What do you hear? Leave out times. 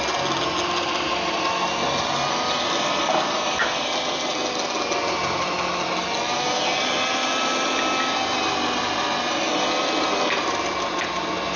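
Electric citrus press motor running steadily with a whine that dips and rises in pitch as orange halves are pressed down onto the spinning reamer, with a few light knocks of handling.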